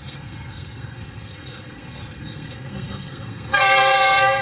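Air horn of a GE U20 diesel-electric locomotive, one very loud blast about three and a half seconds in, held for about a second and then fading as the train approaches.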